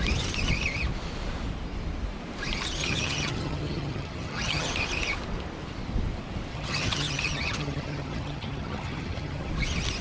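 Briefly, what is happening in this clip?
Wind buffeting the microphone with a steady low rumble, over small waves washing against the jetty rocks.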